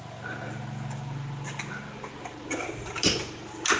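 A door's lever handle and latch clicking as the door is opened: a sharp click a little past three seconds in and a softer one just before the end. A low steady hum runs underneath.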